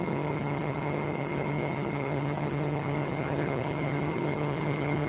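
Automatic twisted cruller frying machine running: a loud, steady mechanical din with a constant high whine over a low rumble.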